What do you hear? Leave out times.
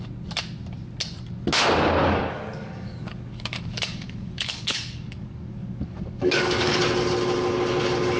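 Three gunshots ring out in an indoor range, each echoing off the walls.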